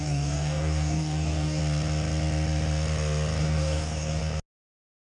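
Small gas engine of a long-shaft pole cutter running steadily at high speed while it cuts pampas grass. The engine sound cuts off suddenly a little past four seconds in.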